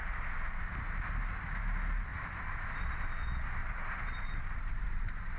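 Heavy rain drumming steadily on a vehicle's windshield and roof, heard from inside the vehicle, with a low rumble of engine and traffic underneath.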